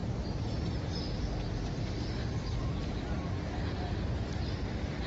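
Outdoor background ambience: a steady low rumble with faint, scattered bird chirps.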